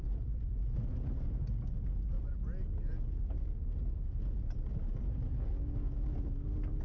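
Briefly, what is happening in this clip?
BMW E36's inline-six engine revving up and down hard as the car slides around a dirt course.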